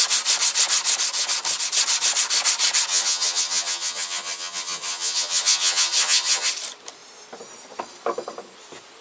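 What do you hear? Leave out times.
Hand file rasping along the edge of a rusty steel garden-tool blade in long stretches of rapid strokes, with short pauses between.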